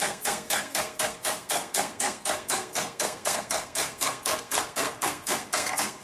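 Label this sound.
hammer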